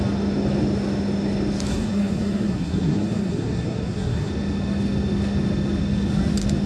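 BN coast tram running, with a steady hum over a continuous rumble, and twice a short high click.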